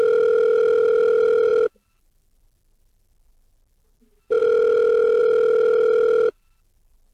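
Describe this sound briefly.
Telephone ringing tone.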